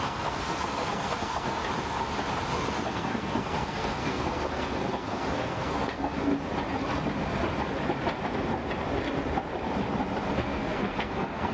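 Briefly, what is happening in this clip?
Passenger carriages rolling past at close range, their wheels clattering over rail joints.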